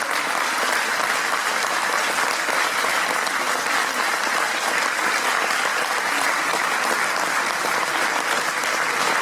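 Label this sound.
audience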